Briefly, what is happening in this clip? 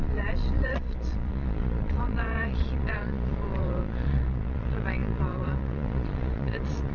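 A woman's voice, talking or singing, over the steady low rumble of a car heard from inside the cabin.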